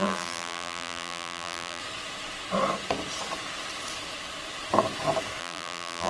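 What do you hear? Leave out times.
Wooden spatula scraping and stirring through slowly setting eggs in a nonstick frying pan, with a few sharp taps of the spatula on the pan.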